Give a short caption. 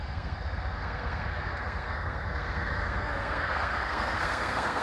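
Union Pacific diesel-electric locomotives, several coupled together, approaching slowly at the head of an empty ballast train. Their engines make a steady low drone that grows louder as they come closer.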